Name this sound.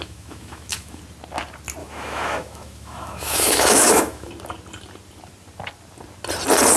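slurping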